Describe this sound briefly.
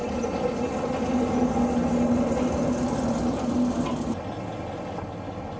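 Diesel locomotive engine running.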